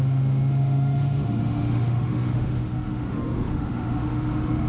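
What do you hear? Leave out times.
Outboard motor pushing a small boat at speed.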